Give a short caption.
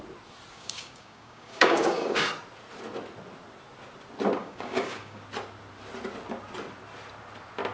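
Small block plane shaving the edge of a thin cedar strip in scattered strokes, with wood rubbing on wood and a couple of sharp knocks as the strip is test-fitted against the other strips of the hull.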